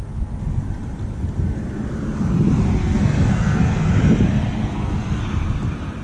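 Wind buffeting the microphone, with a broad rushing sound that swells and fades in the middle, and a short high click near the end.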